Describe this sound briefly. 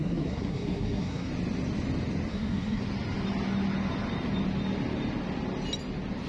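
Steady running of motor-vehicle engines nearby.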